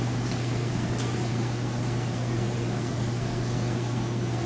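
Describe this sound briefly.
Steady low room hum, with a few faint crackles of a small sheet of folded paper being unfolded by hand.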